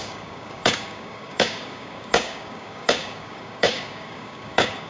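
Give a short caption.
Hand hammer forging hot steel from an old adjustable wrench into a knife blade.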